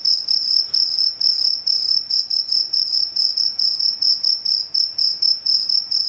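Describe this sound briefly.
Cricket chirping without pause, a shrill high-pitched trill in rapid, even pulses.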